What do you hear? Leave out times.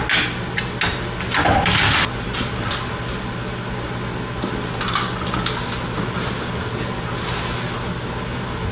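A few light clicks and knocks as the track saw and its guide rail are set on the slab.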